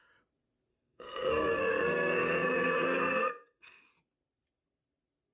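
A man's long, loud burp, starting about half a second in and holding one steady pitch for a little over two seconds.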